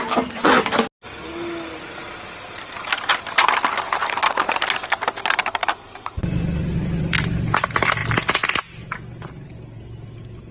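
A car tyre rolling slowly over objects and crushing them: several bursts of cracking and crackling as plastic cups and crunchy things split under the wheel. A low engine hum runs through one stretch. It cuts off shortly before the end.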